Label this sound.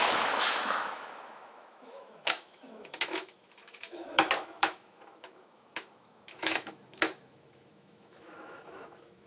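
rifle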